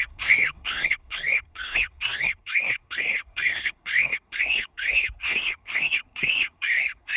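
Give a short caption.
A hunter's mouth-and-hand fox call.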